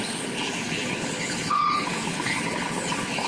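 Tennis court practice background with no ball strikes. Faint background voices, and one short, steady high squeak about one and a half seconds in.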